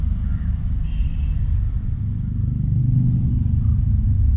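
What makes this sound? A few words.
wind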